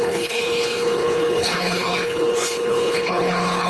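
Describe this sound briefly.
Table-mounted router running at a steady high whine while cutting cavities into a wooden guitar body along a template.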